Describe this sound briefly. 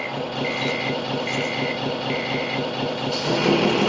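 Sound unit of a Tamiya Scania R620 radio-controlled truck playing a diesel truck engine idling with an even pulse.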